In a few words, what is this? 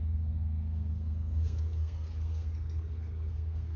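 cat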